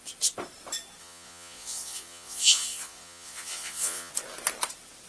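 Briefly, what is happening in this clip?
Pet budgerigar making short, scattered clicks and high chirps at irregular intervals.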